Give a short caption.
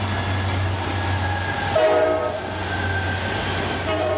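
Diesel freight locomotives, an EMD SD40-2 and SD50-2, passing close by with a steady low engine rumble.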